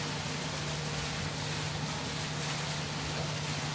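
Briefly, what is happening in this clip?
Steady low machinery drone with an even hiss over it, unchanging throughout: the running of a moored ship's engine or generator alongside the quay.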